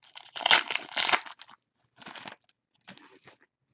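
Trading-card packaging crinkling and tearing as packs and cards are handled, in three short rough bursts, the first and loudest lasting about a second and a half.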